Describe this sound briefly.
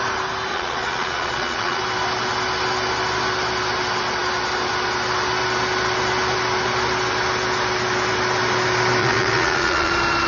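Drill spinning a cup-style wire wheel against the rusty steel top of a Blackstone griddle, stripping the rust: a steady motor whine with the wire bristles scratching over the metal.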